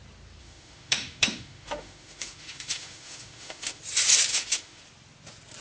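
A string of light knocks and taps, two sharper ones about a second in, then a scraping noise lasting about half a second, the loudest sound, near the middle, followed by a few faint taps.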